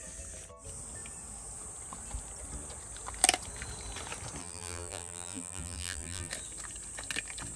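A pet chewing and crunching raw chicken, with scattered wet clicks and one sharp crunch about three and a half seconds in. A steady high insect buzz runs behind it.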